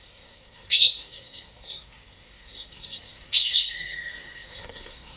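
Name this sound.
lovebird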